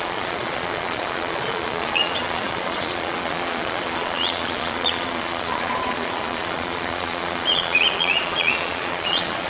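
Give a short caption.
Forest stream rushing steadily over rocks.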